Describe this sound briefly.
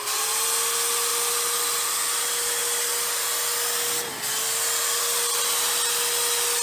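Handheld Wagner Control Spray electric paint sprayer running and spraying paint: a steady motor whine over a hiss.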